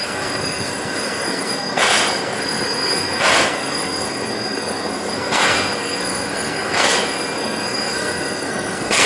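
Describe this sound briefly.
Baldwin 0-6-0 steam locomotive standing.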